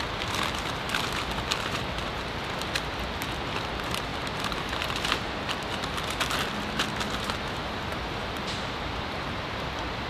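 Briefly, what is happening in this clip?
Small wood campfire burning, a steady hiss with frequent irregular crackles and pops.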